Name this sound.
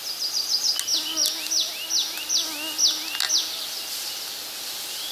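mosquito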